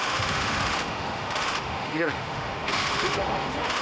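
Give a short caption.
Distant voices of players talking and calling across an open training pitch, broken by several short bursts of hiss-like noise.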